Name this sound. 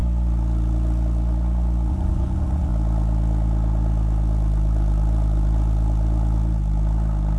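car exhaust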